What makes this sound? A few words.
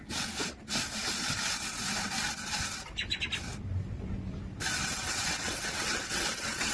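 hiss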